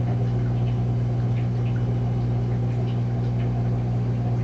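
A steady low hum at an even level, with a faint hiss behind it.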